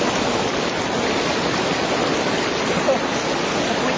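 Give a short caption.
Rushing water of a shallow rocky stream, a steady, even wash of noise.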